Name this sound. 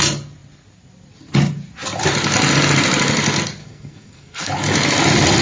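sewing machine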